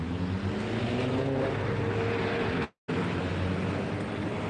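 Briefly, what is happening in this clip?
A road vehicle's engine accelerating.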